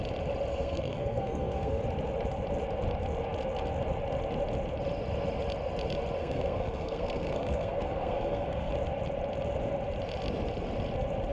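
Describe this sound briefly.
Steady wind rush and road rumble from a road bike riding on asphalt, heard through a handlebar-mounted camera's microphone.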